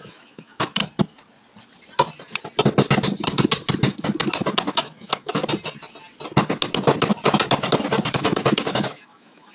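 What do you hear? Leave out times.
Hammer tapping a cable staple into a wooden stud to hold down electrical cable: bursts of quick, sharp taps with short pauses between them.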